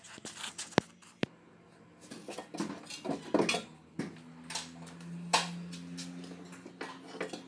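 Scattered metallic clicks and knocks of hand work on a car's rear suspension as a coil spring is seated by hand. A low steady hum joins about halfway through.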